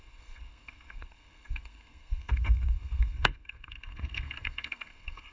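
Low rumbling buffeting and handling noise on a handheld camera's microphone in the rain, swelling loudest about two and a half seconds in, with scattered small ticks and one sharp click about three seconds in.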